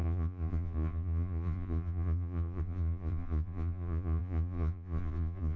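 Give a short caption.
Small motorboat running flat out across open chop: a steady, loud low engine drone with wind on the microphone and frequent short knocks as the hull hits the waves.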